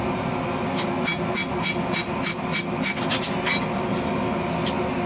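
Hammer forging a red-hot kukri blade on a steel anvil: seven ringing blows, about three a second, then a short rattle of lighter metal clanks.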